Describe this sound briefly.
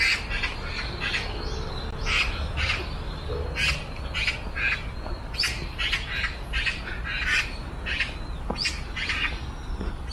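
Many birds calling at once: a dense run of short, sharp calls, some with arching up-and-down notes, overlapping throughout.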